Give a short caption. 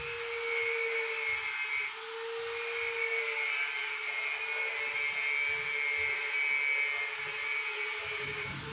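Small coloured pellets poured from a cup into a sheet-metal chute, streaming and rattling down the metal as a steady hiss with a ringing tone.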